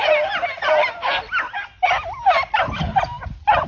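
A pack of beagles baying as they run a rabbit's scent trail. Many voices overlap at first, then they break into separate loud bays about two seconds in.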